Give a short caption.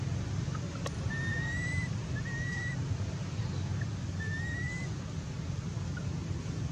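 Infant macaque giving thin, high whistle-like cries, three short calls each rising slightly in pitch, over a steady low wind rumble on the microphone.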